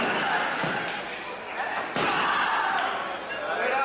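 Two heavy slams on the wrestling ring, about two seconds apart, each echoing through the hall, as a wrestler stomps down at an opponent lying on the mat.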